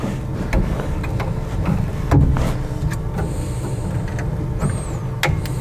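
Light clicks and taps of a servo cable and its small plastic plug being handled against a 3D printer's printhead mount, with the loudest knock about two seconds in, over a steady low hum.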